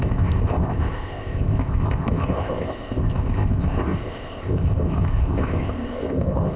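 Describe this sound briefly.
Scuba divers breathing through regulators, heard underwater through the camera housing.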